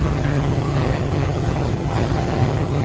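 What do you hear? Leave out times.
New York City subway train running, heard from inside the car: a steady rumble.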